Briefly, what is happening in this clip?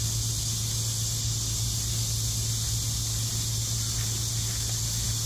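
Steady outdoor background: a low hum under a high steady hiss.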